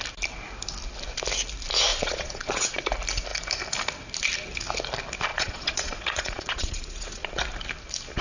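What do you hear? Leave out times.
Close-miked eating of creamy alfredo spaghetti: wet chewing, slurping of sauce-coated noodles and lip smacks, a steady run of small sticky clicks, with a fork working through the pasta.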